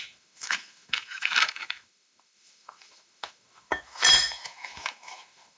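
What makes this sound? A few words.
plastic wrap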